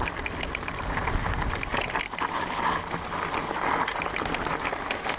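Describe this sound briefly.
Mountain bike ridden fast down a dirt singletrack: tyres on dirt and a constant rattle and clatter of the bike over bumps, with a low rumble of wind on the microphone.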